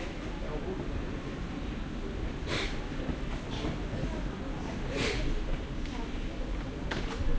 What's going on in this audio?
Shoe Store in Roubaix
A binaural french shoe store ambience. You can hear vendors and customers talking, baby, children, etc.
Recorded with Hooke Verse, binaural bluetooth buds.
Use my files wherever you want and however you want, commercial or not. However, if you want to mention me in your creations, don't hesitate. I will be very happy ! I would also be delighted to hear what you did with my recordings. Thanks !
sneakers, clothing, binaural, shoes, roubaix, selling, store, tennis, shop, shoe, 3d, french, sport